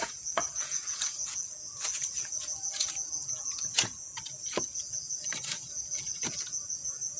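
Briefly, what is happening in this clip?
Insects trilling steadily at a high pitch, with scattered light knocks and clatters of split firewood pieces being handled and packed into a sack.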